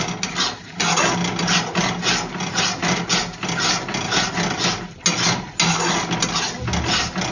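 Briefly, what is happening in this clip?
A spatula scraping and stirring thick masala against the inside of an iron kadhai, a continuous run of quick rasping strokes as the masala is roasted (bhuna), over a steady low hum.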